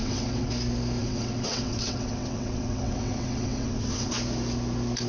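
Steady low hum of the room's air conditioning, with a few soft rustles and knocks and one sharp click about five seconds in.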